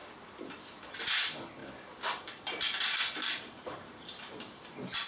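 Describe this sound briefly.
Handling noise from a flexible plastic dust-extraction hose and its support pole being adjusted.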